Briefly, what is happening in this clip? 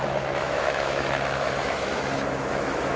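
Air-Glaciers turbine helicopter's rotor and engine running loud and steady, the low drone shifting slightly in pitch now and then.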